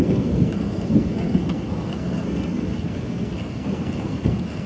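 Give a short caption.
Long rolling thunder over steady rain.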